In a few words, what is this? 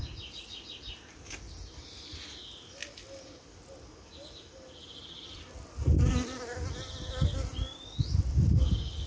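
bee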